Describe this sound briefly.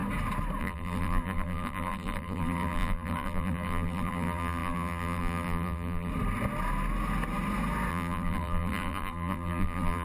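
Off-road 4x4 buggy's engine running loud and continuously, its pitch rising and falling, picked up by a camera mounted on the vehicle.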